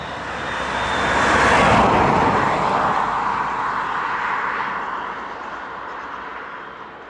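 A passing vehicle: a swell of rushing noise that builds to a peak about one and a half seconds in, then slowly fades away.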